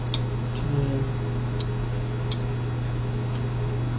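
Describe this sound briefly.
Steady low electrical hum in the recording.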